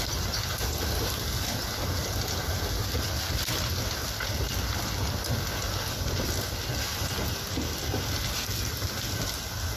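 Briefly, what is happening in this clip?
Firewood burning down in a metal brazier, crackling faintly with a few sharp pops.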